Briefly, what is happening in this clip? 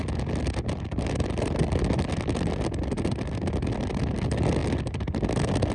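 Steady road and wind noise of a car driving at highway speed, heard from inside.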